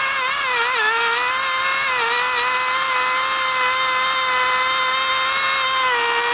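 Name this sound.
snowmobile engine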